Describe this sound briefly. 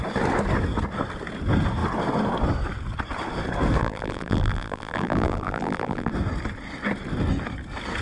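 Scott Ransom full-suspension mountain bike descending a rocky, loose trail: tyres crunching and scraping over rock and gravel, with constant knocks and rattles from the bike as it jolts over the rocks, and wind buffeting the microphone.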